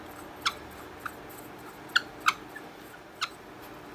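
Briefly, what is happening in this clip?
Short, high squeaks, about a dozen at irregular intervals, as the stand's threaded post is twisted into the base of a Blue Snowball iCE microphone.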